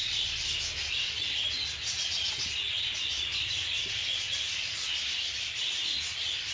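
Continuous high chirping chatter of a flock of budgerigars, with a low rumble underneath.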